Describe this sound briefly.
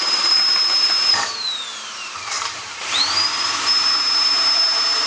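Power drill driving bolts through a wooden futon arm into a metal stretcher rail, its motor whining at high speed in two runs.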